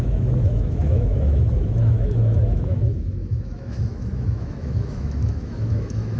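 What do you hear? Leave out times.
Wind buffeting the camera microphone in an uneven low rumble, over the faint chatter of a crowd of passers-by.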